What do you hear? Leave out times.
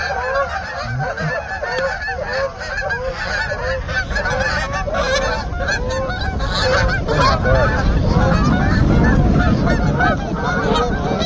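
A flock of Canada geese honking, many overlapping honks with no break, as the birds fly in over the decoys.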